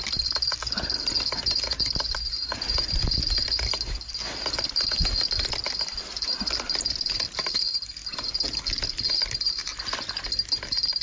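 Shimano Siena 4000 spinning reel being cranked to bring in a hooked baung catfish, giving irregular clicking and rattling with a few low bumps. A steady high insect drone runs underneath.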